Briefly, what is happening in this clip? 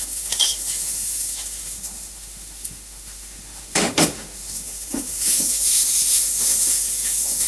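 Banana pancake batter sizzling in a small GreenPan mini nonstick pan, with a plastic rice paddle scraping and knocking against the pan as the batter is stirred and broken up. The sizzle swells and fades, under scattered knocks.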